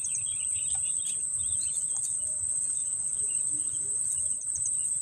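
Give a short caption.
Insects droning steadily at a high pitch, with birds chirping in short scattered runs.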